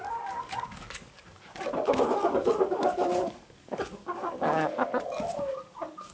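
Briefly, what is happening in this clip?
Domestic hens clucking and chattering as they feed.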